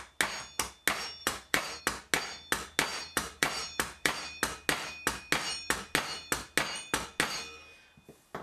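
Small hammer tapping a steel cone spanner wedged under a bicycle pedal's bearing: a steady run of light metallic blows, about three a second, that stops near the end. The blows are too light to move the bearing.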